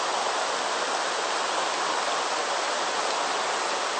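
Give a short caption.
Shallow mountain stream running steadily over cobbles and stones, an even rushing babble.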